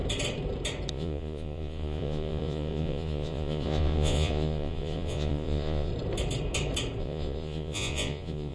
Dunkerque, Francia - Paroi metallique dans le vent
Contact microphone, paroi métallique dans le vent du nord
France métropolitaine, European Union, 1 April 2013, ~11:00